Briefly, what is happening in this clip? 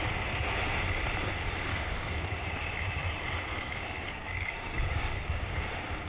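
Skis hissing over packed snow with wind rushing over the camera's microphone.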